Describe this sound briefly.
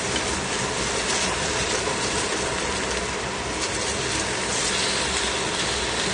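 Chicken thighs, cabbage and carrot sizzling in a stainless steel frying pan, with the tongs clicking against the pan now and then over a steady low hum.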